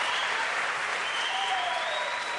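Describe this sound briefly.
Crowd applauding, with a few voices calling out over the clapping; the applause fades down steadily.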